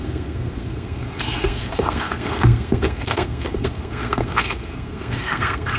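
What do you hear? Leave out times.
Hardcover notebooks handled on a wooden tabletop: scattered taps, knocks and soft rubbing as they are slid, picked up and opened.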